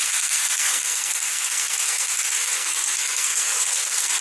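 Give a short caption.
Model electric trains running on the track: a steady, high-pitched mechanical rattle of small wheels and motors, with a fine rapid ticking throughout.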